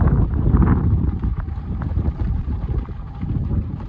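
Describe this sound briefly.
Motorcycle running at low speed on a gravel track, its engine mixed into heavy, gusting wind rumble on the microphone, with a few short clicks.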